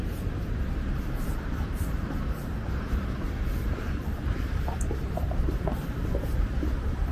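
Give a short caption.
City street ambience: a steady low rumble of passing car traffic at a busy intersection, with a faint murmur of pedestrians' voices.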